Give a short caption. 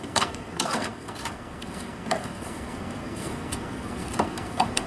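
Hand scraper scraping caked, compacted grass clippings off the underside of a mower deck, in irregular strokes with sharp scrapes and clicks.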